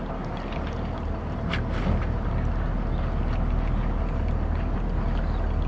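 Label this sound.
ambient noise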